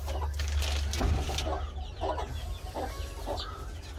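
Chickens clucking in short, scattered calls, with one sharp knock about a second in.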